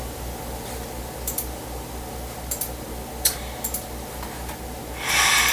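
A few faint computer mouse clicks over a low steady hum, with a short hiss near the end.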